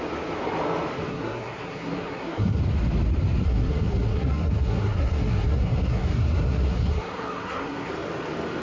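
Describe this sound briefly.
Narrow-gauge diesel railcar's horn, heard from inside the cab.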